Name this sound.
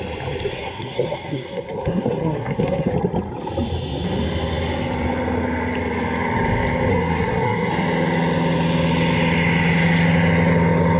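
engine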